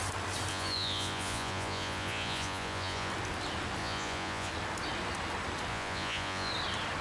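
Outdoor ambience with a few short, falling bird chirps. Near the end there is a brief cluster of sharp clicks and knocks.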